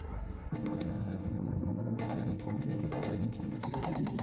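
Heavy machine gun firing a long, rapid burst of about ten shots a second, starting about four seconds in. Before it come two short bursts of noise.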